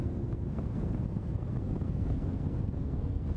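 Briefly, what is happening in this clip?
Heavy wind rushing over a car-mounted GoPro at track speed, with the McLaren 12C's twin-turbo V8 heard faintly underneath.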